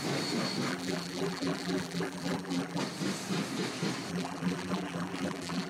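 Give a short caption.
NSWGR C35 class steam locomotive 3526 working its train.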